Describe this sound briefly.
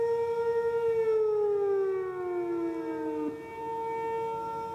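Outdoor warning sirens sounding a steady tone, more than one at once.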